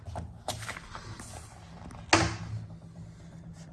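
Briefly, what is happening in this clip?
Handling noise.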